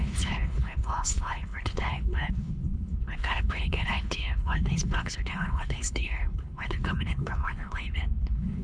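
A woman whispering in short phrases, with pauses, over a low steady rumble.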